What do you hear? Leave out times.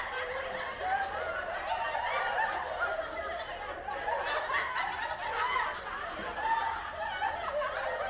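A crowd laughing, many voices overlapping.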